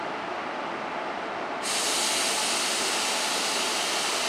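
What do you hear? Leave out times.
DB Class 143 electric locomotive hauling a regional train slowly into the platform, a steady rushing train noise.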